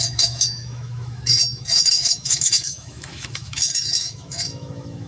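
Steel stove parts clinking and clanking against each other as the small welded chamber and its hinged legs are handled: a string of sharp metallic knocks, each with a short ring, over a steady low hum.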